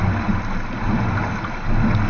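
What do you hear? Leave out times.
Paddle strokes splashing and water rushing along sprint kayak and canoe hulls, heard from a camera right at the waterline, with a steady low rumble of water and wind on the microphone.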